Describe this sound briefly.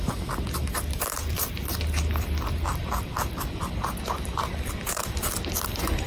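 Rabbit chewing a crisp piece of green vegetable.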